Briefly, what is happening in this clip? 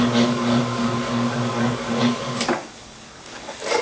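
Treadmill incline linear actuator's small electric motor (rated 1/12 horsepower) running with a steady hum as it drives the press ram.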